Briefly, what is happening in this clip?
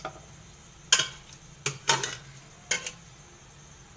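A metal spoon knocking and clinking against a karahi as cooked goat head meat is put in, about eight scattered sharp knocks, over a low steady hum.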